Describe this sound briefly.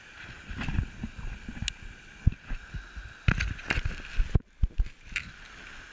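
Steady rush of a waterfall and stream.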